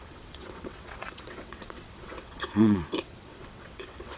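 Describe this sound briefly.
A person chewing a mouthful of a Burger King Whopper with cheese.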